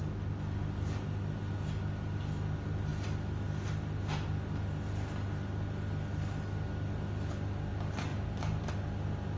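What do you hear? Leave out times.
Steady low mechanical hum, like a fan or other running appliance in a small room, with a few faint clicks and taps scattered through it.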